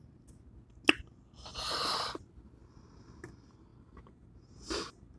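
Close-up eating sounds of a person chewing food: a sharp wet smack about a second in, then two breathy exhalations, one about one and a half seconds in and one near the end.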